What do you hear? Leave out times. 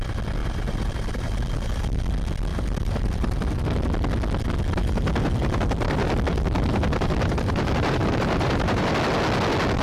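Helicopter engine and rotor noise heard from aboard: a loud, steady drone with a thin high whine.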